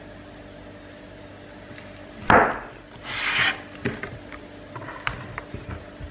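Slices of clear soap handled by hand on a table: one sharp crack a little over two seconds in, the loudest sound, then a short scraping hiss and a few light taps and clicks.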